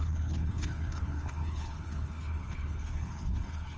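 Footsteps crunching on dry, sandy ground, many short irregular clicks, over a steady low hum.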